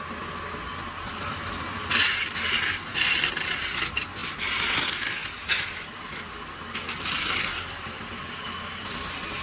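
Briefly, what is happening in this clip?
A hand-held turning tool cutting into a spinning wooden blank on a lathe, throwing off shavings.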